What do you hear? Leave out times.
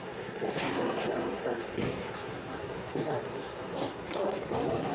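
Reactive-resin bowling ball (Roto Grip Exotic Gem) rolling down a wooden lane, a steady rumble.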